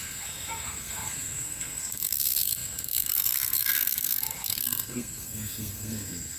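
Rustling, scraping handling noise in three short bursts about a third of the way in, as a long flexible fishing pole is swung out over still water. A faint steady high whine sounds throughout.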